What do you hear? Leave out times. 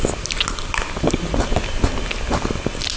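Close-miked eating sounds of a soft cream dessert: wet mouth and lip smacks and chewing, mixed with quick, sharp clicks of a metal spoon against a plastic cup.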